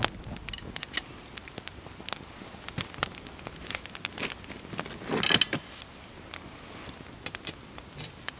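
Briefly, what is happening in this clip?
Wood fire crackling in a small steel twig stove.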